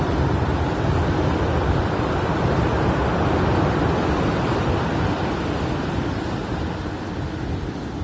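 Rough sea surf breaking and washing up a pebble beach: a continuous rush of water that eases off gradually in the second half.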